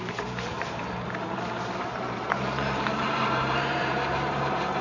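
Engwe Engine Pro 2.0 e-bike's 750-watt motor whining as it pulls away from a standstill on throttle only, its pitch climbing as the bike gathers speed. A low road and wind rumble grows louder about halfway through.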